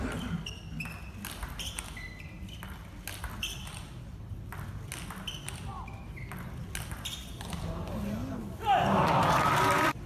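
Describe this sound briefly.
Celluloid-plastic table tennis ball clicking off bats and table in a rally, sharp and quick.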